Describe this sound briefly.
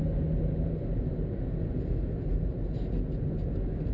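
Small car's engine and road noise heard from inside the cabin: a steady low rumble.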